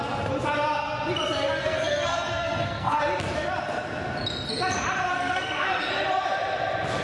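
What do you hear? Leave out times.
Basketball bouncing on a hardwood gym floor during play, with players' voices calling out, all echoing in a large sports hall.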